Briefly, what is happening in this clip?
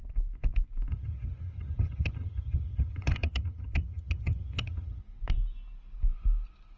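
Irregular knocks, scuffs and thumps close to a helmet camera's microphone as the rider moves about on the pavement after coming off the motorcycle; no engine is running.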